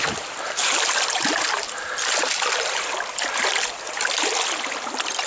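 Water of a small trout stream running, with irregular splashing swells and flicks throughout.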